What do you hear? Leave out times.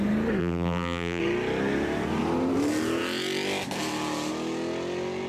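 A car accelerating hard away, its engine revving up and shifting through several gears.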